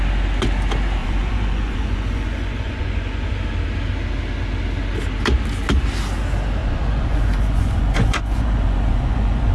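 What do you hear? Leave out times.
Steady low idle of the BMW M850i's 4.4-litre V8, heard from inside the cabin, with several sharp clicks scattered through it.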